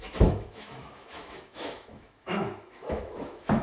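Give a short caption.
A large chipboard floor panel being shifted by hand against a wall and over floor joists: irregular wooden scraping and knocking.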